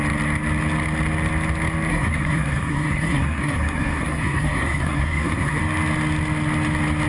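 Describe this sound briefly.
Suzuki SV650 V-twin race engine under heavy wind rush, accelerating hard.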